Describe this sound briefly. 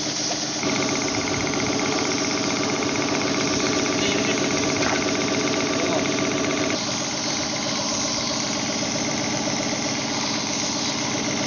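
Hi-Tech air compressor running steadily, with the hiss of compressed air and paint from a gravity-feed spray gun over it.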